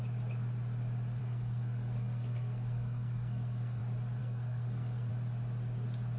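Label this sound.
scissors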